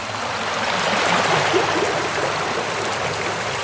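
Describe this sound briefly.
Water of a shallow stream rushing over rocks in a steady rush.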